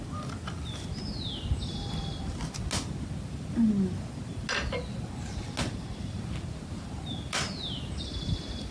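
Wood fire in a fire pit crackling, with four sharp pops about a second or two apart, the loudest near the end. A bird calls twice in the background, a short falling note followed by a buzzy one.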